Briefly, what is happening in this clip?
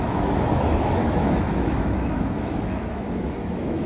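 City street traffic noise.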